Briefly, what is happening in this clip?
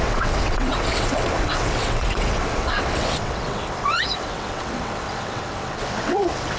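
Splashing and handling noise as catfish are grabbed by hand in shallow muddy water.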